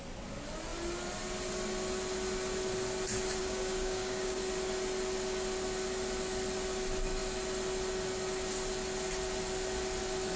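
Dell small-form-factor desktop computer powering on: its cooling fan spins up about half a second in and then runs with a steady whine at boot speed. A sharp click comes about three seconds in and a low thump about seven seconds in.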